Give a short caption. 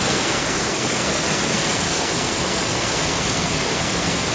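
Rushing water of a waterfall and the river rapids below it, a steady loud noise of falling and running water.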